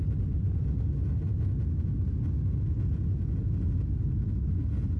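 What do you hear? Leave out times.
Boeing 777-300 takeoff heard from inside the cabin: the jet engines at takeoff thrust, a loud, steady, deep rumble through the takeoff roll and the climb-out.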